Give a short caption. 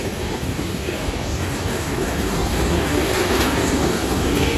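Freight cars of a long manifest train rolling past close by: a steady rumble of steel wheels on rail.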